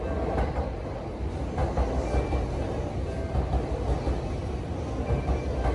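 JR East E657 series electric train rolling along the platform with a steady rumble, its wheels clacking over rail joints at irregular intervals.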